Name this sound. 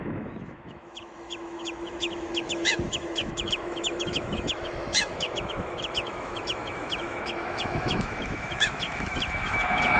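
jet engine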